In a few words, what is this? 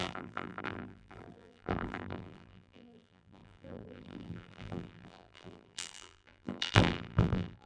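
drill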